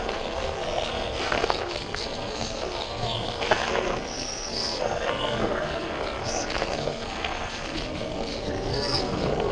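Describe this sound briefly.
Wild birds chirping and calling on and off over a steady outdoor hiss.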